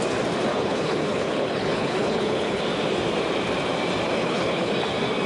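Steady mechanical whirring and rattling from 1:14 scale radio-controlled construction machines at work: the electric drives and hydraulics of model excavators and dump trucks, with a thin motor whine above.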